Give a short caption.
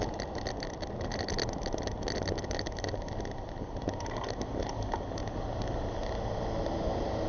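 City traffic heard from a moving bicycle: car engines running and road noise, with crackling wind buffet on the microphone.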